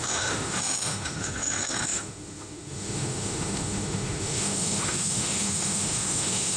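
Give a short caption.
Metal clinks and clanks of a concrete core drill rig's stand and anchor bolt being fitted and tightened against the wall.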